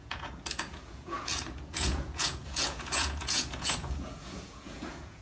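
Socket ratchet with a 1/4-inch socket clicking in a string of short bursts, about two or three a second at its busiest, as it turns out the screws that hold a washing machine's water inlet valve in place. The clicking thins out after about four seconds.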